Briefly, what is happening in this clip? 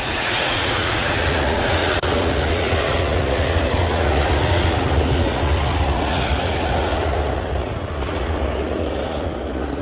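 F-16 fighter jet's turbofan engine running up for takeoff.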